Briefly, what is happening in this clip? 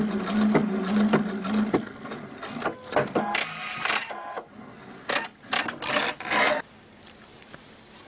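Domestic sewing machine stitching in short runs with stops between them.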